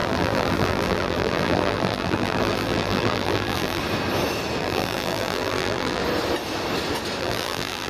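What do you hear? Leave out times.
Freight train cars (hoppers, tank cars and boxcars) rolling past close by: steady steel wheel-on-rail rumble and clatter.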